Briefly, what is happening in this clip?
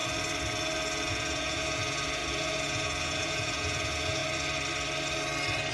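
Electric parking brake motor in a BMW F10 M5's rear brake caliper running in service mode, a steady whine as it winds the caliper piston back to free the pads.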